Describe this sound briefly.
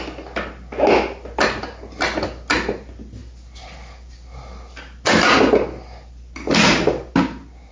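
Kitchen baking tools being handled and set down on a worktop: about ten irregular knocks and clatters.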